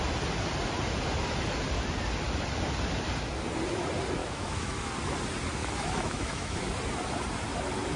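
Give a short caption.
Steady roar of Niagara Falls and the fast-flowing Niagara River, an even rushing noise with no breaks.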